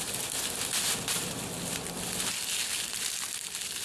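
Dry grass and reed stalks rustling and crackling as they are grabbed and torn out by hand, a dense run of small snaps and crinkles.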